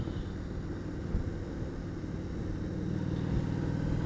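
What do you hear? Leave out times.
Motorcycle engine running at a steady cruise as the bike rides along, recorded from a camera mounted on the bike.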